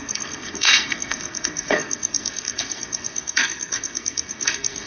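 A high, evenly pulsing trill like a cricket chirping runs steadily. Over it come a few sharp knocks and clinks from handling a portable wood-burning camp stove, the loudest about a second in.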